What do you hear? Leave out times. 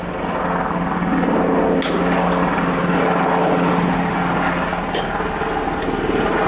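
A steady, engine-like drone that swells and fades, with a few sharp metallic clicks from hand tools working at a circlip on a gear shaft in a two-stroke engine's crankcase.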